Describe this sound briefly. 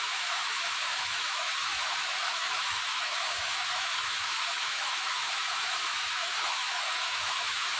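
Waterfall: a steady, even rush of falling water, heard mostly as a high hiss with almost no low rumble.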